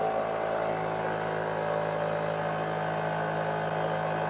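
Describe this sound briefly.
Stirling engine driving a GDS-150 generator, running steadily with its cooling fan: an even mechanical hum.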